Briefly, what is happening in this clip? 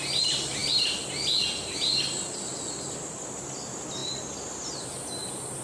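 Outdoor nature ambience: small birds chirping over a steady, high insect buzz.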